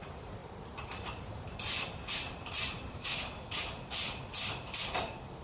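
Ratchet wrench tightening a nut on a steel tube clamp of the greenhouse frame: a few faint clicks, then eight quick ratcheting strokes about two a second, which stop a little past halfway.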